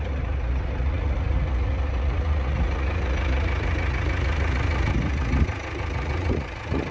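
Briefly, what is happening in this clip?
Diesel engine of a JCB 3DX backhoe loader running as the machine works its front loader and drives off.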